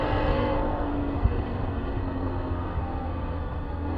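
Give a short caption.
Honda C70's single-cylinder four-stroke engine running through a pisang (banana-style) exhaust while riding.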